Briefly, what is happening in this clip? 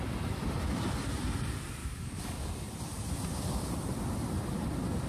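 Sea waves breaking and washing up a small-pebble beach.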